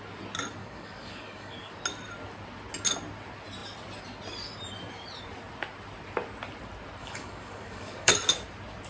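Metal spoon clicking and clinking against serving bowls a handful of times while food is scooped up, the loudest a quick double clink near the end, over a faint steady hum.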